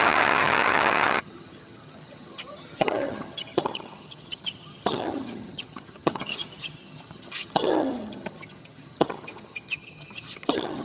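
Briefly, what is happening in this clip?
Tennis rally on a hard court.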